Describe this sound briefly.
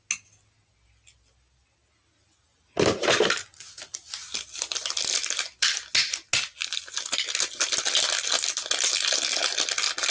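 Plastic crinkling and tearing.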